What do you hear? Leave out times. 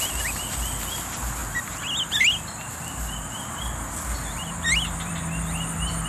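Javan mynas calling.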